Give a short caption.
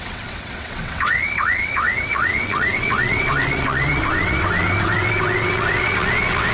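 Komatsu D20A bulldozer's diesel engine running under load as it works, with a few sharp knocks of stone and steel.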